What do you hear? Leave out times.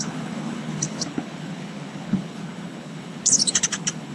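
Superb fairy-wrens calling: a few faint high chirps.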